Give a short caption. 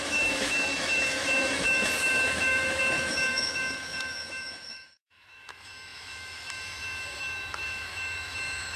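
Bilevel passenger cars rolling past on steel rails.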